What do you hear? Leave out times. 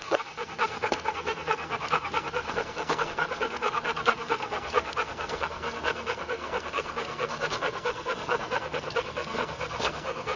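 Dog panting fast and hard, a rapid, rhythmic huffing that sounds like a steam engine chuffing.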